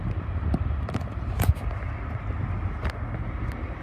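Outdoor background with a low, uneven rumble of wind on a handheld microphone and a few faint clicks and taps from handling.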